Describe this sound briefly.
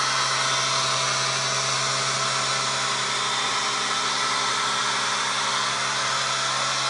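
Stolbek Cosmo sanding robot's sander running steadily on a cabinet door panel: a constant whine over a low hum.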